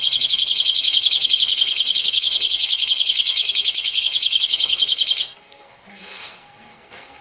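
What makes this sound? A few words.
songbird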